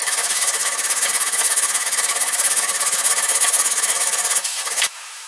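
A thin hand file rasping back and forth in a notch in a steel hex nut held in a vise, in quick, even strokes. It stops abruptly about four and a half seconds in.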